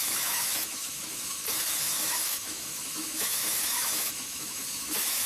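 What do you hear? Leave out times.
Automated metalworking machines in three short runs.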